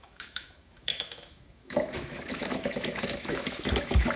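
A few light clicks and knocks, then from about two seconds in water runs steadily into a container for the juice, with a dull low bump near the end.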